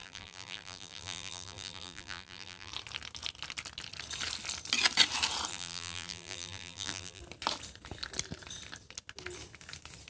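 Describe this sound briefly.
Chicken gravy sizzling in a clay pot as a steel spoon stirs it, with several louder swells of sizzling and scraping as the spoon turns the pieces.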